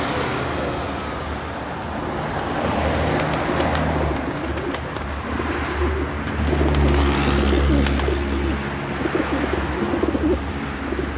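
Feral pigeons cooing over a steady low rumble, with a short, louder sound near the end.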